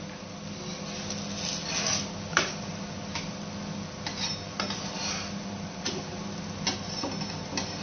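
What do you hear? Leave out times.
Kitchen utensil sounds at a flat griddle cooking pathiris.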